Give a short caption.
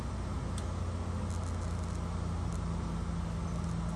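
Shuttle bus cruising at steady speed, heard from inside the cabin: a continuous low engine drone over an even rush of tyre and road noise.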